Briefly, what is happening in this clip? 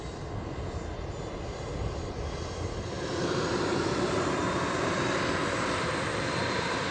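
Small model-jet turbine engine running at low power as the Super Scorpion RC jet taxis on the runway.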